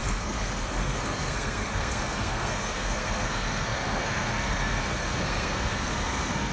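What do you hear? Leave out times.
Combine harvester running steadily, a loud continuous engine and machinery drone.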